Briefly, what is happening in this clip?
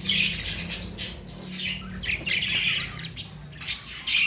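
A flock of caged budgerigars chattering and chirping continuously, with the chatter swelling louder at several points.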